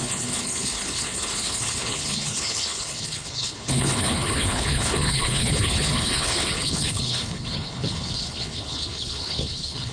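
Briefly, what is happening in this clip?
Ground-fountain firecracker spraying sparks with a steady hiss.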